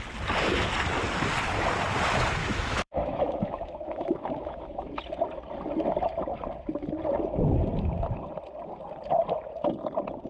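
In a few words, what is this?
water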